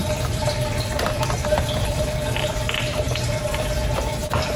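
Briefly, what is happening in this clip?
Occasional short clicks and faint rustling as hands handle the plastic mechanism inside a Big Mouth Billy Bass's rubber skin, over a steady faint hum.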